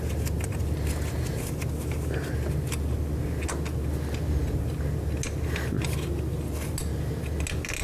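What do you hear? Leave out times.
Scattered small metal clicks and clinks of bolts being started by hand into a transmission bracket.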